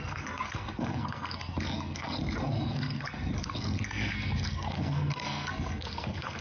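An American bully dog chewing and smacking its lips on food held to its mouth by a gloved hand, as an irregular run of clicks and smacks.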